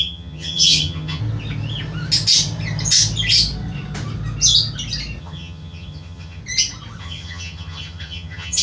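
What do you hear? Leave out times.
Cockatiel chirping and calling in short, sharp high notes, spaced irregularly, with a few louder calls among softer ones.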